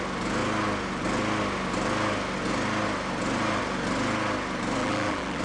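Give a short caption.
Honda Harmony 216 lawn mower engine running and hunting, its speed swelling and falling in a quick, even rhythm.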